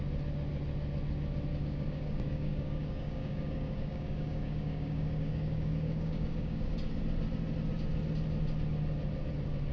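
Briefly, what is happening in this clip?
Volvo B9TL double-decker bus's six-cylinder diesel engine running steadily under way, heard from inside the upper deck, its pitch slowly rising and falling a little.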